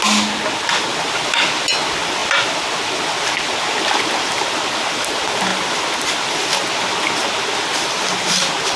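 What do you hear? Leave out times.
Steady rush of a forest stream.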